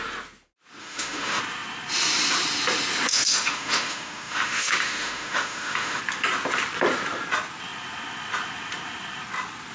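A short dropout about half a second in, then a steady hiss of room and recorder noise with scattered small clicks and rustles.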